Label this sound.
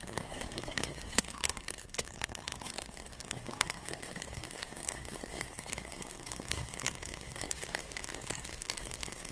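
campfire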